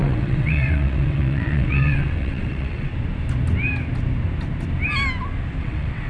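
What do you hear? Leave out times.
Kittens mewing over and over.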